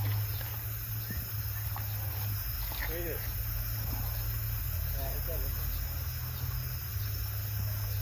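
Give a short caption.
Steady high hiss of night insects over a low rumble on the microphone, with scattered small clicks.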